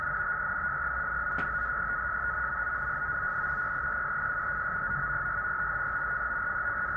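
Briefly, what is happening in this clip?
NAVTEX data broadcast from a Tecsun PL-365 receiver's speaker, tuned to upper sideband: a steady, unbroken high-pitched data tone. It is a live NAVTEX transmission being received and decoded.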